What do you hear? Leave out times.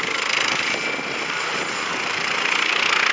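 Leonardo AW169 twin-turbine helicopter running on the ground with its rotors turning.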